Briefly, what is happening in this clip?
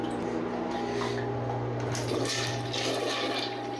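Water rushing and swirling through a miniature model toilet bowl as it flushes blue-dyed water, over the steady hum of a small electric water pump. Several sharper splashes stand out along the way.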